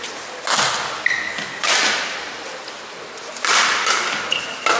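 Badminton rackets striking a shuttlecock in a rally: four sharp hits, one to two seconds apart, with a couple of short squeaks from players' shoes on the court mat.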